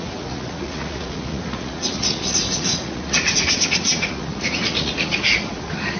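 Children taking turns making the same short hissing, scratchy sound, one after another, four times a little over a second apart.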